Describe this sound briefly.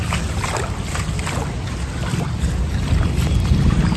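Floodwater sloshing and splashing along a waterlogged street, over a low steady rumble.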